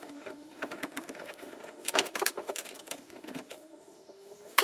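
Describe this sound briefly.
Scrap brass-and-copper TXV valves, copper tubing and steel pliers clinking and clicking as they are handled and set down on a wooden floor, in irregular sharp knocks.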